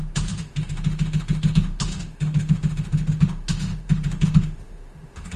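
Computer keyboard typing: a quick, steady run of keystrokes, with a brief pause near the end.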